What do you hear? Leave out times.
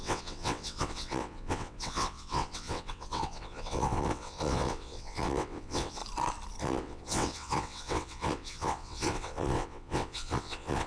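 Clear ice cubes bitten and chewed: a dense, continuous run of sharp cracks and crunches.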